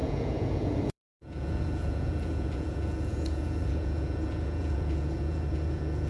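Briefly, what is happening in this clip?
Cabin noise inside a Class 700 electric train: a rumble of the train running through a tunnel. After a brief cut, a steady low hum continues as the train runs along the station platform.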